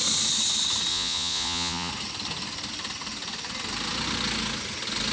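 Diesel engine of a Mitsubishi Colt Diesel truck running as the truck creeps along a muddy track. A high steady whine sits over the engine and stops about one and a half seconds in.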